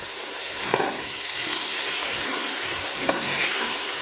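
Onion and spice masala frying in ghee in a pressure cooker pot, sizzling steadily with whole tomatoes just added. A couple of light knocks sound about a second in and a little after three seconds.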